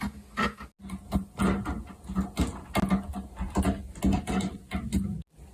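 A cat's claws scratching a sisal rope wrapped around a table leg: a run of short, irregular scratching strokes, about three a second, that stops abruptly near the end.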